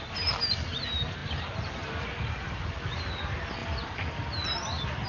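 Small birds chirping in short, curling high notes, in a cluster near the start and another later on, over a steady low rumble.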